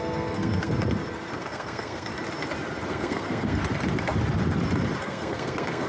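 A miniature ridable train running along its track, heard from a riding car: a steady rumble with irregular clacks from the wheels on the rails.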